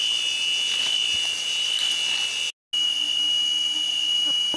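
Cicadas droning in a steady, high-pitched whine that drops out for a split second about three seconds in.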